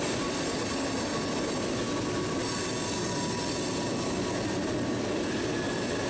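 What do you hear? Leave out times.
Norfolk Southern mixed manifest freight train's boxcars rolling past: a steady rumble of steel wheels on rail, with thin, high wheel squeals that come and go.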